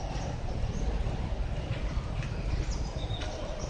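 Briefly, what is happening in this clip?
Outdoor ambience.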